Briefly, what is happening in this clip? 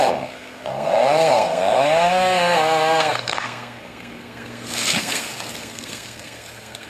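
Gas chainsaw revving up and down as it cuts trees.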